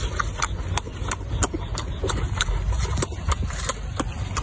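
Chewing on crisp fried pork: a run of sharp crunching clicks, about three a second, over a steady low rumble.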